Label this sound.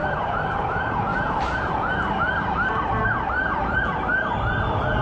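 siren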